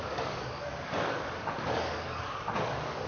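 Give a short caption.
Several 1/10-scale electric stadium trucks racing on an indoor dirt track: brushless motors whirring and tyres running on the clay, with a steady stream of short knocks from the trucks and a murmur of voices behind.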